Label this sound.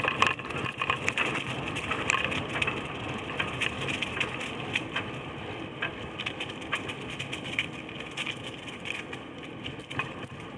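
bicycle bell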